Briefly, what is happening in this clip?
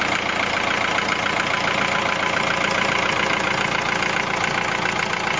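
An engine idling steadily, with no change in pitch or speed.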